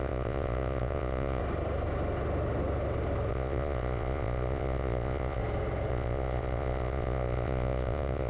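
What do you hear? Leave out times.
Harley-Davidson Pan America's 1250 cc V-twin engine running steadily, at an even level throughout.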